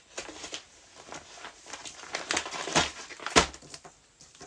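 Clear plastic clothing packets crinkling as they are handled and stacked on a table, with two sharper slaps a little past halfway as packets are set down on the pile.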